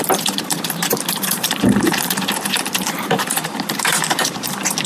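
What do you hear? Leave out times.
Close-miked eating sounds: chewing on chicken, with many small sharp clicks from the mouth.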